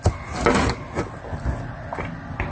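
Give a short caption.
A few sharp knocks and taps over quiet room tone.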